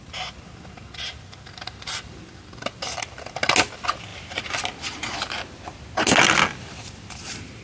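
Scissors cutting a thin white sheet: a few soft snips, then louder, denser cuts, with a sharp snip about four seconds in and the loudest, longest cut about six and a half seconds in.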